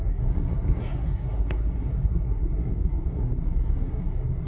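Steady road and engine rumble of a moving car, heard from inside the car. Near the end, a vehicle horn starts to sound.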